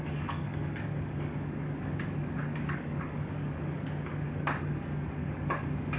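Irregular small clicks and ticks of a screwdriver turning a screw in the plastic headrest bracket of an office chair, over a steady low hum.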